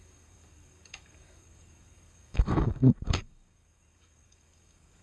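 A short cluster of sharp clattering knocks and clicks, lasting about a second and starting about two and a half seconds in, from hand tools and the metal footpeg mount being worked on the motorcycle, with a faint single click before it.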